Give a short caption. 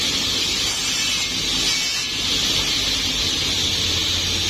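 Woodmaster automatic corner-block cutting saw running, its circular-saw motor humming steadily under a constant hiss while it cuts small wooden trapezoid blocks.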